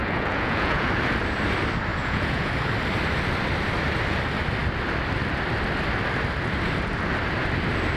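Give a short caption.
Steady rush of wind buffeting the microphone of a camera mounted on a Max-Thrust Lightning 1500 RC glider as it glides low over the field on its landing approach.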